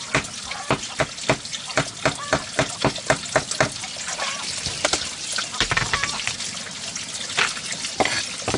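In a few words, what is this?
knocking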